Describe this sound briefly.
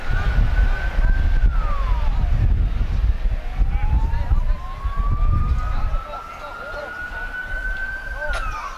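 Emergency vehicle siren wailing in the distance.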